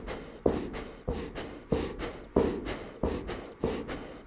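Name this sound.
breathing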